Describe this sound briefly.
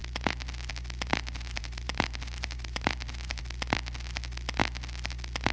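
Steady low electrical hum under a faint hiss.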